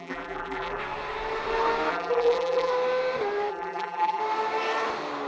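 Porsche 991.2 GT3 RS's naturally aspirated flat-six accelerating hard, its pitch rising. It drops sharply on an upshift about three seconds in, then climbs again.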